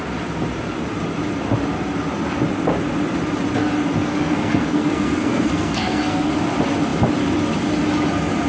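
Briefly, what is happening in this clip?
Toilet paper production machinery running steadily, a continuous mechanical noise with a held tone and scattered clicks and knocks.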